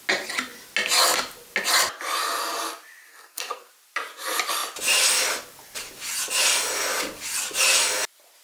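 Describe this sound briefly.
Hand file rasping the edge of a maple spoon handle.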